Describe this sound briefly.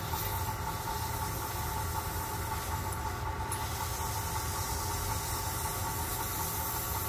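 Wood lathe running steadily with a motor whine.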